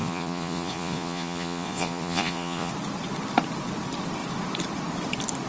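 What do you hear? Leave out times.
Red fox eating from its food bowl: faint, irregular crunches and clicks of biting and chewing.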